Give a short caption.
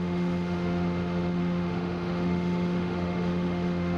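HeadsUpRC 4248-800 brushless outrunner motor and 13x6.5 APC propeller of an electric RC L-4 Grasshopper droning in flight, heard from a camera mounted on the plane.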